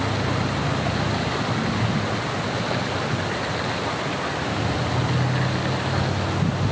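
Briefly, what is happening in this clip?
Wind blowing across the microphone: a steady rushing hiss with a low rumble that swells and eases.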